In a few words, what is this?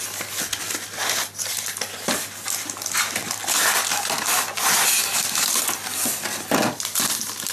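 plastic wrapping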